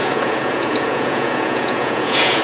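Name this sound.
keyboard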